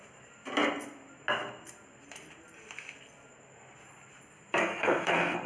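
Crockery knocking and clinking as a plate with a teacup is handled: two sharp knocks about a second in, then a quick run of three near the end, the last the loudest.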